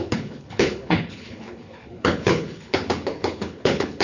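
Boxing gloves smacking focus mitts in a pad workout: quick combinations of sharp punches, a short lull about a second in, then several flurries of rapid shots.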